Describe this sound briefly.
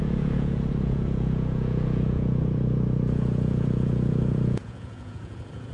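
Motor scooter running at riding speed, its engine and road and wind noise steady and loud.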